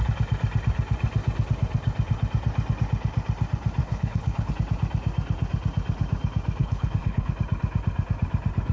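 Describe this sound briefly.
Honda GB350S single-cylinder engine breathing through a Moriwaki aftermarket muffler.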